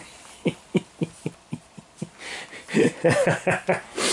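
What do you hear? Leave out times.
A man laughing to himself: a run of short, soft chuckles.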